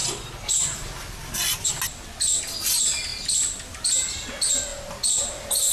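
Kitchen knife sawing through the crusts of sliced white bread on a steel plate: a dry, scratchy rasp at each stroke, a little under two strokes a second, with one sharp click about halfway through.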